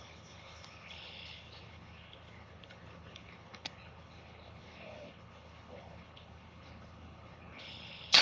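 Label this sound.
bird, splash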